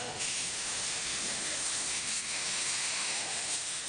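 A nozzle hissing steadily, loud and high, from about half a second in, while the removed CVT transmission oil pan is cleaned.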